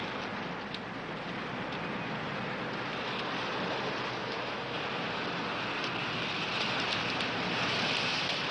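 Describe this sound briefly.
1950s sedan engine running with steady road and engine noise.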